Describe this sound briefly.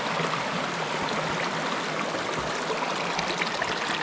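Shallow rocky stream running over stones and small rapids: a steady rushing babble of water.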